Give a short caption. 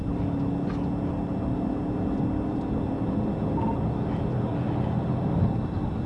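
Steady road, tyre, wind and engine noise of a police patrol car driving at about 80 to 95 mph, heard from inside the car.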